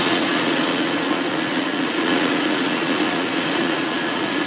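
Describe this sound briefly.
Boxford metal lathe running with a steady hum while a grooving tool cuts a groove into the spinning part.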